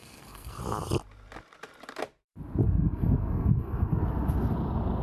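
After a brief drop to silence about two seconds in, a steady low rumbling noise starts abruptly and carries on.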